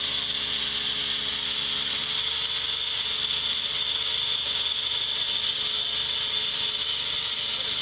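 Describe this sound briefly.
Off-road 4x4's engine running at low revs as the vehicle crawls slowly over rough ground.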